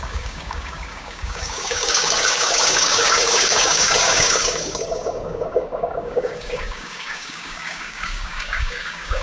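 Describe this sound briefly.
Water trickling steadily into a granite rock pool.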